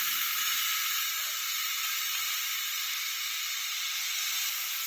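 Ginger-garlic paste thinned with water sizzling in hot oil inside a pressure cooker, under a loosely set lid, giving a steady hiss of steam and frying.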